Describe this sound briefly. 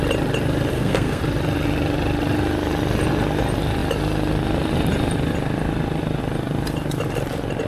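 Aveta Ranger Max Explorer motorcycle engine running under way off-road.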